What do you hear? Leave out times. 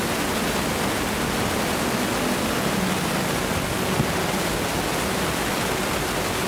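Steady rushing hiss, with a few faint short knocks.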